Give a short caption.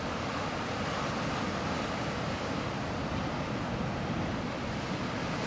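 Pacific Ocean surf washing and breaking against coastal rocks: a continuous rush of churning water that swells gradually.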